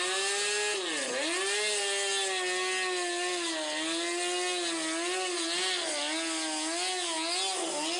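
Motorcycle engine revved high and held there, its pitch wavering as the throttle is worked, with a sharp dip in revs about a second in and another near the end.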